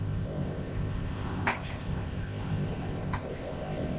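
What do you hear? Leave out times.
A steady engine hum that slowly grows louder, like a motor vehicle running and drawing nearer. About five sharp clicks fall across it.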